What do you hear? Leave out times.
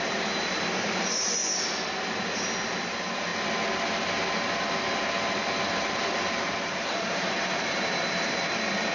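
Machinery of a PVC pipe extrusion line running: a steady mechanical hum and hiss with several constant tones.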